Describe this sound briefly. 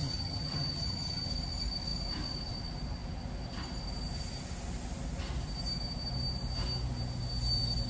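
Steam-hauled passenger train rolling slowly on curved track.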